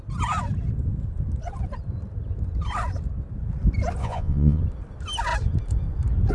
Swing Sound
Swinging on a park swing in the outdoors.
Outdoors, Park-swing, Squeak, Swing